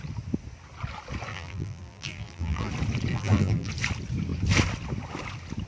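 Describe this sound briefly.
Muddy water splashing and sloshing in irregular bursts as a metal basin is scooped through shallow water and the water is flung out, with feet wading through the mud. A low wind rumble on the microphone runs underneath.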